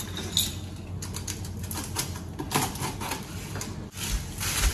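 Fingers scratching and picking at the packing tape on a cardboard box, making a run of irregular scratchy clicks and taps on the cardboard, with a couple of dull thumps near the end.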